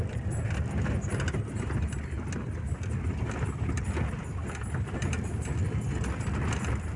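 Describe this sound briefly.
Car driving over a rough, wet gravel road, heard from inside the cabin: a loud, steady low rumble of tyres and engine with scattered clicks and knocks of gravel under the wheels.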